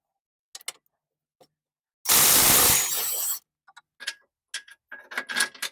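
A cordless power tool runs in one short burst about two seconds in, spinning out the rear 22 mm lower control arm bolt. Sharp metallic clicks and clinks of the socket and bolt come before and after it.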